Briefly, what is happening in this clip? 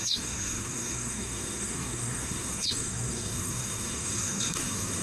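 Fledgling Eurasian tree sparrow calling.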